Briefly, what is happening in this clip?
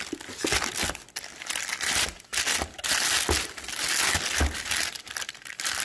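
Clear plastic wrap crinkling and tearing as it is pulled off a wheel spacer.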